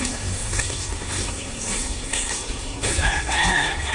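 A rooster crowing, one drawn-out call that starts about three seconds in, over faint footsteps on a concrete path.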